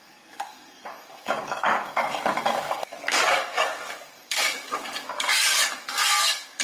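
Kitchen utensils clinking and scraping against cookware: a run of irregular clatters and scrapes from about half a second in until near the end.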